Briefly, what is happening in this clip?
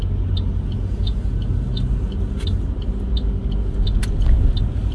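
Car engine and road noise heard from inside the cabin as the car pulls away from a stop light and drives on, a steady low rumble with the engine note rising and falling through the gears.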